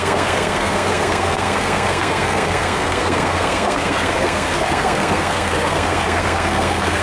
Irrigation waterway, The sound of water, Very hot weather
Zoom H2n MS+ XY